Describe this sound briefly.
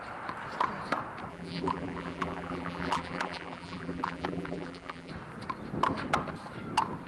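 A handball is struck by hand and rebounds off the handball wall and court during a one-wall handball rally. The sound is a string of sharp, irregular smacks and pops.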